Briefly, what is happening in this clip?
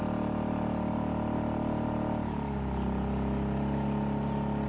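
Suzuki 2.5 hp outboard motor running steadily, driving a small kayak along a canal.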